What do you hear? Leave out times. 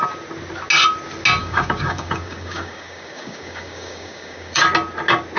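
Combination spanners clinking and turning on a blind bearing puller as its expanding collet is tightened inside a swingarm pivot bearing.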